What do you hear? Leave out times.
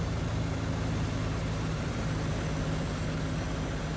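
Light single-engine aircraft's piston engine and propeller running, heard inside the cockpit over steady airflow noise, on approach to land.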